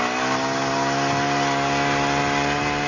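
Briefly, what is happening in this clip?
Gas-powered ice auger engine running at low speed.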